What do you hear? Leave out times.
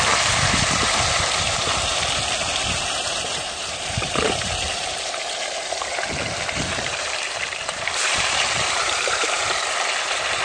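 Whole fish deep-frying in hot oil in a cast-iron pot: a loud, steady sizzle that starts suddenly as the fish goes into the oil.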